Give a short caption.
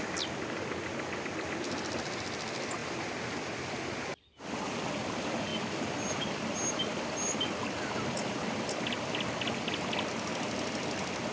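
Small river rushing steadily over rocks, with short high chirps now and then above the water.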